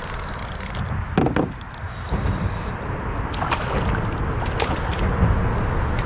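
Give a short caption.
Steady rumble of traffic crossing the road bridge overhead, with a few sharp knocks and clicks.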